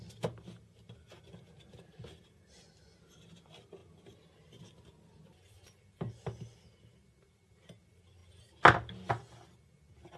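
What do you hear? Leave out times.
MDF corner-clamp blocks and frame pieces being handled on a workbench while rubber bands are stretched onto the screw eyes: wood rubbing and sliding on the bench, with scattered sharp taps and clicks.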